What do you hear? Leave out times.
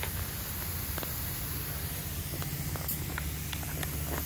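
Lawn sprinkler spray heads hissing steadily as the zone runs, over a steady low hum, with scattered faint clicks.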